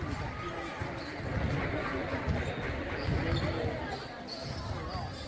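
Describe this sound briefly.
Basketball bouncing on a wooden gym floor during play, with steady chatter from players and spectators around the court.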